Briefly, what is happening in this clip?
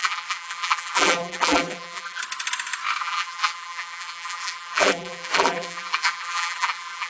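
Metal garage door hardware being handled.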